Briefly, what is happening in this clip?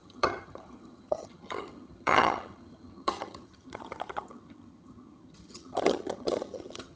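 Kitchen handling: a wooden spatula scraping and knocking pasta out of a pan into a ceramic bowl.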